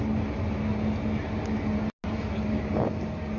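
Car ferry's engines droning steadily while underway, heard from the open deck as a low hum under a wash of noise. The sound cuts out for an instant about two seconds in.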